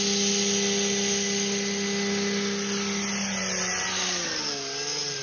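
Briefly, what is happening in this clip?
Radio-controlled model aircraft engine running at a steady high buzz.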